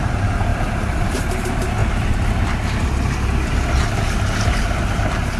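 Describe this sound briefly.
Vehicle on the move: a steady engine sound with road and wind noise.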